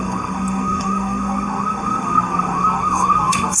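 Emergency vehicle siren in a rapid yelp, its pitch sweeping up and down about four times a second, over a low steady hum; it fades out as a man's voice begins near the end.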